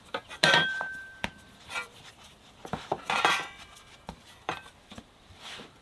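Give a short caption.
Dough being handled on a wooden board: scattered light knocks and rustles as green pasta dough is kneaded and shaped into balls.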